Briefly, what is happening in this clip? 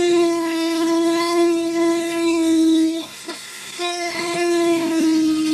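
High-speed handheld rotary tool whining steadily as its cone-shaped bit grinds the edge of a white guitar saddle, shaping a slope. The pitch wavers and dips now and then, with short drops in level.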